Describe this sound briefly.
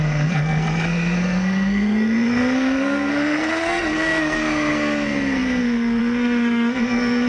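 Yamaha R6 600 cc inline-four race engine at full racing speed, heard from on board.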